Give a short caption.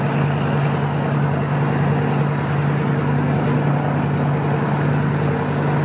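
The Douglas DC-3's twin radial piston engines idling steadily on the ground after start-up, with a deep, even drone and the whoosh of the propellers.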